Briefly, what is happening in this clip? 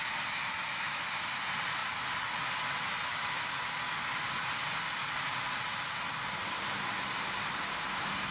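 Dassault Mirage 2000 fighter's SNECMA M53 jet engine running at low taxi power: a steady high-pitched whine over a rushing hiss.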